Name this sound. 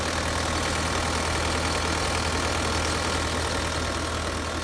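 diesel engine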